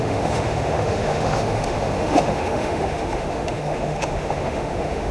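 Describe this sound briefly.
Steady low rush of wind and water at the water's edge, with a few faint ticks.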